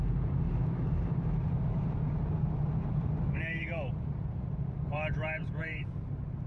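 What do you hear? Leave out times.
Cabin sound of a 1997 Pontiac Trans Am WS6 on the road: its LT1 V8 gives a steady drone under road noise.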